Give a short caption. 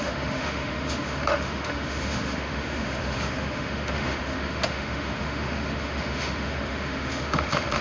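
A Chinese cleaver cutting raw chicken on a plastic cutting board.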